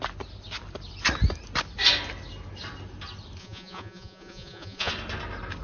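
Footsteps and scattered light knocks on a concrete yard, the loudest a thump about one and a half seconds in, with faint bird chirps in the background.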